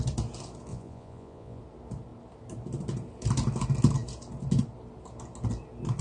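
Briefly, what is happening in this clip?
Typing on a computer keyboard.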